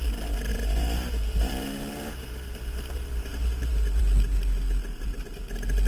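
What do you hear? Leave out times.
KTM 300 two-stroke dirt bike engine revving up and down over and over while riding a rocky trail, over a heavy low rumble. A few sharp knocks.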